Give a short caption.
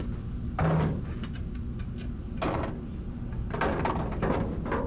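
Metal tractor parts clanking and thunking as they are handled and set down.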